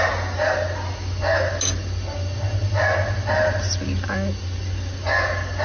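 Dogs barking repeatedly, short separate barks spread through the whole stretch, over a steady low hum.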